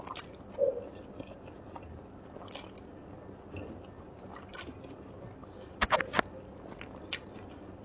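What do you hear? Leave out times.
Close-up eating sounds of instant noodles.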